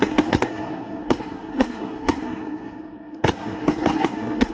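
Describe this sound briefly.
Aerial display firework shells bursting in rapid, overlapping volleys.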